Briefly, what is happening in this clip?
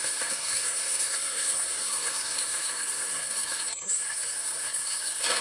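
Steady hiss with a high-pitched whine from a Sony BVW-35 Betacam SP portable video recorder in operation, with a few faint ticks.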